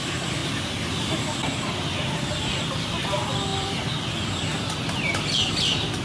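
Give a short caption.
Chickens clucking in the background over steady outdoor ambience.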